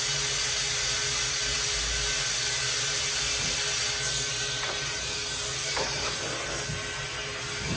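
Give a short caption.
Steady hiss of a vacuum motor running, drawing air through the hose of a clipper-vac attachment on a pet clipper.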